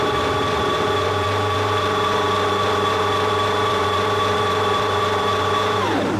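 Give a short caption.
Live rock band's distorted electric guitar noise with no beat.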